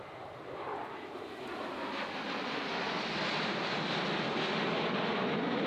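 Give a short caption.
Four F-16 Fighting Falcon jets flying past in close formation.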